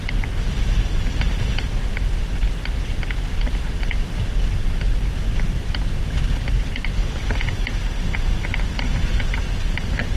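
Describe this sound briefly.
Steady low road and engine rumble heard inside a van's cabin while driving.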